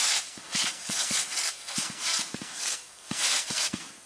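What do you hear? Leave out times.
Aerial fireworks.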